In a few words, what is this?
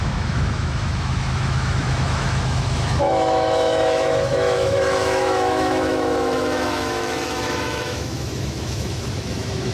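freight train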